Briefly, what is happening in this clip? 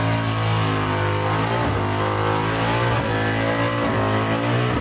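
A burnout car's engine held at high revs, the pitch wavering up and down as the throttle is worked, with the rear tyres spinning on the pad.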